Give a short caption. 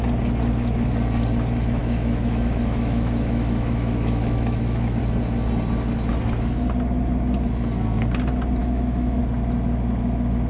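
Komatsu PC16 mini excavator's diesel engine running steadily under load as the machine pushes wood chips with a hydraulic plow.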